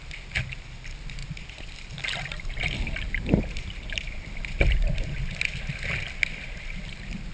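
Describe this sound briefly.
Underwater water noise through a camera's waterproof housing: a steady low rumble of moving water with scattered clicks and knocks.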